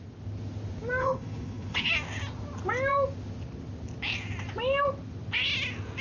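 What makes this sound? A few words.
cat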